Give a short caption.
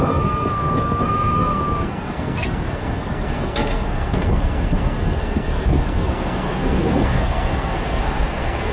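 Heavy truck diesel engine running steadily.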